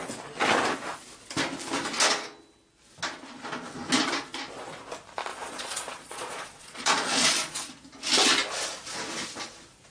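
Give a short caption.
Someone rummaging through clutter: irregular clattering, knocking and rustling as objects are moved and set down, with about eight louder knocks.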